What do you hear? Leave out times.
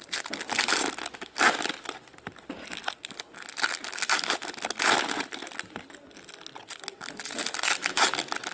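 Foil trading-card pack wrappers being torn open and crinkled by hand.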